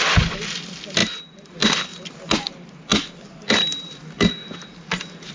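Hatchet chopping into raw agave hearts (piñas) for bacanora: about eight steady blows, one every two-thirds of a second or so, each a sharp chop with a brief faint ring after it.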